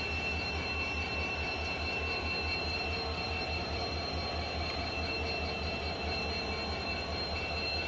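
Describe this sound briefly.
EMD WDP-4D diesel-electric locomotive rolling slowly past. Its 16-cylinder two-stroke engine runs with a rapid low pulsing and a steady high whine.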